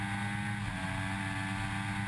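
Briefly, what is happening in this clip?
2006 Triumph Daytona 675's three-cylinder engine at track pace: revving up through the gears.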